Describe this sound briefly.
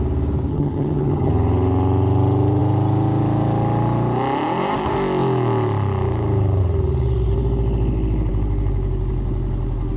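Subaru Impreza WRX's EJ20 turbocharged flat-four being free-revved while parked, exhaust heard at the tailpipe.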